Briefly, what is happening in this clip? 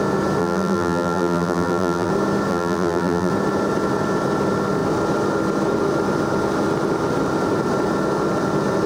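Aeroprakt A22LS ultralight's Rotax 912 engine and propeller running steadily in flight, a constant drone with rushing air, heard from inside the cockpit.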